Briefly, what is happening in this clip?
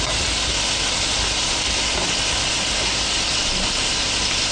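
Egg-and-flour-coated potato sticks sizzling in hot lard in a frying pan, late in the frying as they turn golden.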